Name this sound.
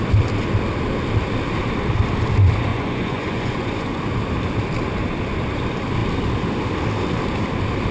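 whitewater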